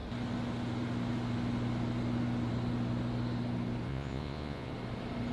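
A vehicle engine running steadily with a low, even hum, over quiet street noise.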